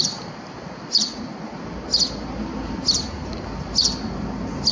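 A small bird's short, high, falling chirp, repeated about once a second over a steady hiss.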